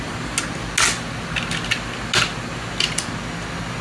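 A few separate computer keyboard key presses with pauses between them, the loudest about a second in and another a little past the two-second mark. These are keystrokes such as Enter, stepping a text-mode setup program from one screen to the next.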